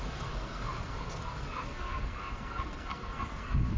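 A flock of birds calling, many short honking calls overlapping, over low wind noise on the microphone that swells in a louder gust near the end.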